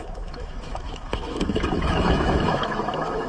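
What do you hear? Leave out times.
Scuba diver breathing through a regulator underwater.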